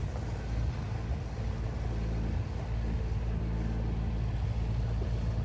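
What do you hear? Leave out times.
Farm utility vehicle's engine running steadily while driving along a dirt lane.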